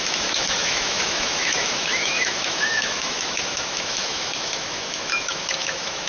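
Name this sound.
spoon and bowl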